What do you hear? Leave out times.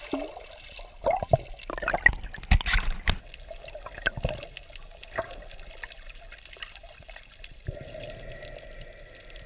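Water sloshing and bubbling around a camera held underwater, muffled.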